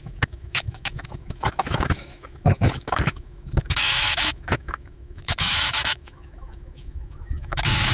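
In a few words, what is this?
electric screwdriver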